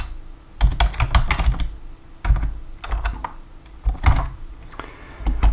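Typing on a computer keyboard: short runs of keystrokes with brief pauses between them.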